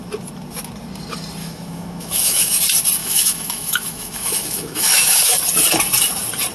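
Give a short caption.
Eating sounds close to the microphone: a few faint clicks over a low steady hum.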